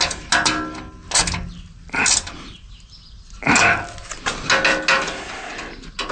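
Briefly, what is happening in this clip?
Ratchet wrench clicking in quick runs as a roof-rack bolt is tightened.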